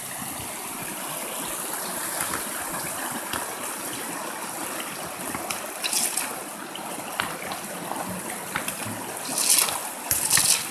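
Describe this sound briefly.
A shallow, rocky river runs steadily over stones, with a few short splashes and clacks of rocks as a gold-prospecting sluice box is set into the current.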